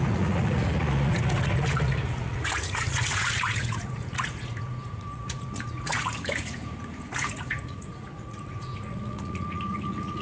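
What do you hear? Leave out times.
Shallow water splashing and sloshing as a hand sweeps through a nearly drained concrete pond crowded with young great snakeheads (Channa maru), with draining water trickling underneath.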